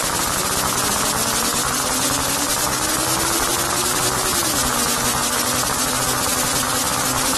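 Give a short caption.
Steady static hiss with a low hum from a police dash camera's audio.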